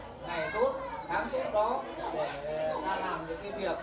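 Speech: people talking, with no other sound standing out.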